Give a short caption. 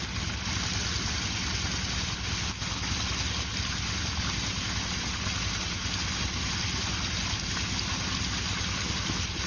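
Steady rush of running water with a faint low hum underneath, and a few faint wet ticks as live tilapia fry flap in a steel bowl.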